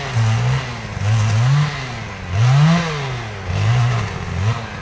Lithuania, Utena, somebody cut trees
biking through the forest Ive spied two men cutting trees
22 September 2011